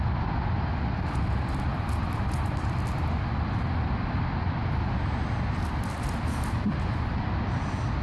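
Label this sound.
ambient noise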